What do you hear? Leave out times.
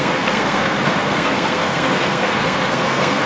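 Steady, even background noise with no distinct events: room noise such as a fan or distant traffic. Any sound of the marker on the whiteboard is not distinguishable above it.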